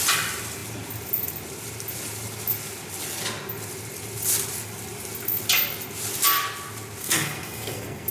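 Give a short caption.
Leafy tree branches rustling and knocking against a metal wire-mesh grille as they are pushed into place and fastened by hand, with irregular rattles and clinks of the mesh.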